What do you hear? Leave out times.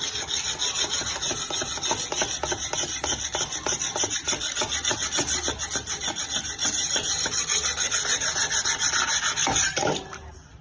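A whetstone is rubbed rapidly back and forth by hand along the wet blade of a Chinese cleaver, making a steady, rhythmic scraping grind.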